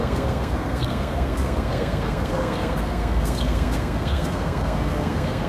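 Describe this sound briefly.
Outdoor city street ambience.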